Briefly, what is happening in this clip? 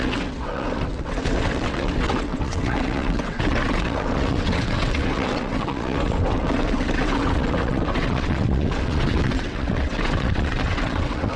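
Chromag Rootdown hardtail mountain bike rolling fast down a rocky dirt trail: continuous tyre rumble on dirt and stones, with the rigid rear end, chain and frame clattering over roots and rocks, and wind buffeting the action-camera microphone.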